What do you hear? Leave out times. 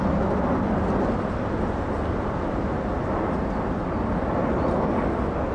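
Twin-engine jet airliner flying low overhead.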